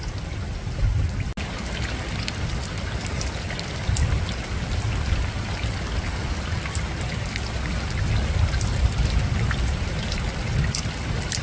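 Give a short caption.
Soft rain falling on a rooftop: a steady patter with many separate drops ticking, over a constant low rumble.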